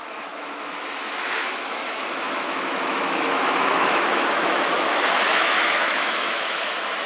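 Walk-behind snowblower running, a steady rushing noise that grows louder through the first half and eases slightly near the end.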